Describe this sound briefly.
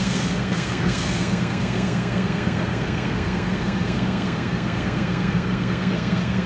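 Water hissing and steaming on a hot flat-top griddle as it is washed, over the steady hum of a kitchen exhaust hood fan.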